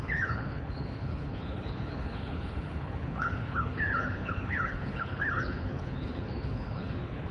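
Small birds chirping in quick runs of short notes, once near the start and again in a longer run from about three to five seconds in, over a steady low background hum.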